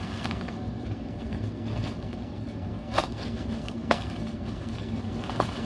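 Plastic bubble wrap crinkling as it is cut with scissors and pulled away by hand, with two sharp clicks about two and a half and three and a half seconds in, over a steady low hum.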